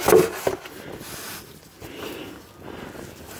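An oil drain pan being grabbed and set in place under the transmission: one sharp knock, a couple of lighter knocks just after, then faint rubbing and shuffling.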